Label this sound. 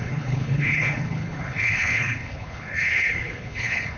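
bird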